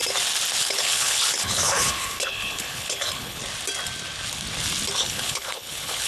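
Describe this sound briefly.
Onion, ginger-garlic paste and ground spices sizzling in hot oil in a metal wok, with a metal spatula stirring and scraping against the pan in repeated clicks.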